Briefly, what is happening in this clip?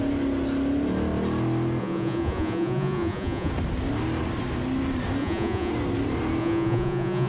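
Class 6100 desert race truck's V8 engine heard close up from an onboard camera, revving up and down through the turns of a dirt course. The pitch dips several times as the throttle is lifted and picks up again.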